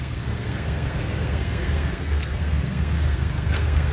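A steady low engine hum, as from a vehicle running nearby, with a few faint ticks as dry potting mix is handled.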